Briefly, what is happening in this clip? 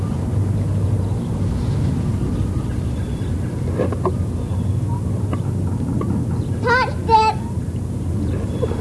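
Steady low background rumble and hiss.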